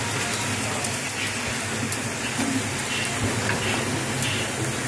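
Hot cooking oil sizzling and crackling as wavy crackers deep-fry in a non-stick frying pan, with light scrapes and taps of a slotted spatula stirring them.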